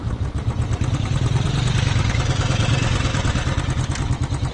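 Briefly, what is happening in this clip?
Royal Enfield Bullet's single-cylinder engine running under way on a gravel and sand track, with a steady, rapid, even thump.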